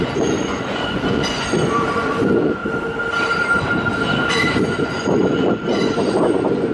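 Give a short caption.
New York City subway train running on the tracks, its wheels squealing in high-pitched tones that come and go over a steady rumble and whine from the cars.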